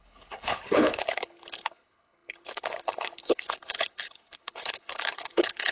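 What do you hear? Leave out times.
Desk handling sounds.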